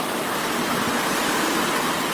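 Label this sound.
road traffic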